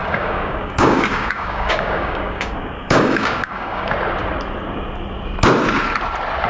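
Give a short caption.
Kel-Tec PMR-30 pistol firing .22 Magnum unsuppressed.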